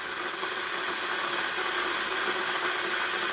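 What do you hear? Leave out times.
Russell Hobbs electric jug kettle heating water.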